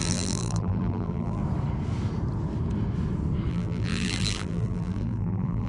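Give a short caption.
Steady wind rumbling on the microphone over a kayak on open sea, with water lapping at the hull and a few short knocks.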